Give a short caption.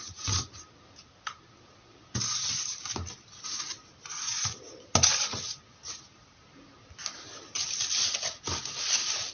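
Corrugated cardboard and brown paper being handled.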